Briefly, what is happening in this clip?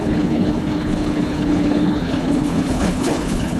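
Interior of an Alexander Dennis Enviro200 MMC single-deck bus on the move, its diesel engine and Allison automatic gearbox running with the engine pitch stepping through gear changes.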